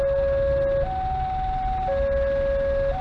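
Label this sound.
crossing alarm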